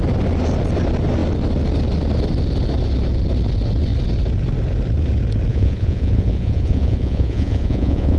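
Honda CBR900RR inline-four motorcycle engine running at low town speed, heard from a helmet camera with wind rumble on the microphone. Its note shifts around the middle as the bike slows and then picks up again.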